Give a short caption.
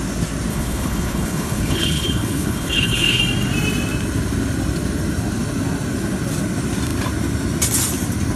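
A steady low rumble of street background noise.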